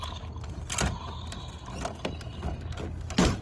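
Plastic Imaginext toys being handled: scattered clicks and knocks of hard plastic, the loudest a sharp knock near the end, over a low steady hum.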